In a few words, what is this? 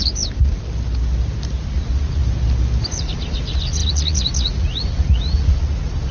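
songbird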